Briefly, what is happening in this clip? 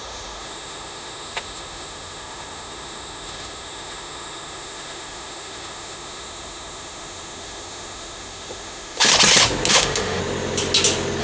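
Airsoft gun firing rapid full-auto bursts.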